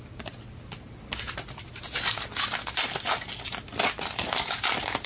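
Foil trading-card pack wrapper crinkling as it is torn open by hand. A dense run of quick crackles starts about one and a half seconds in, after a couple of faint clicks.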